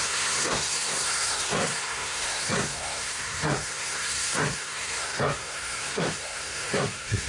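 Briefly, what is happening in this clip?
Steam locomotive No. 6960 Raveningham Hall, a GWR Modified Hall 4-6-0, pulling away from a standstill: sharp exhaust beats from its chimney over a steady hiss of steam.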